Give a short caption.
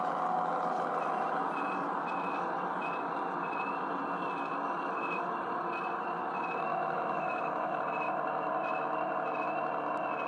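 LGB garden-railway model of a VT 98 railbus running along its track, with steady motor, gear and wheel noise.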